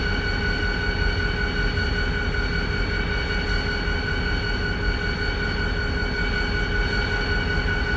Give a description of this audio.
Norfolk-Southern Engine #3471 at idle on the tracks in front of the train station in Gainesville, Ga